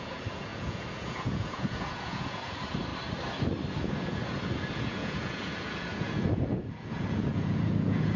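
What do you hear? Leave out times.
Freight train's diesel locomotives running with a steady low drone as the train creeps slowly across a steel railway bridge, over a rushing noise of wind and river.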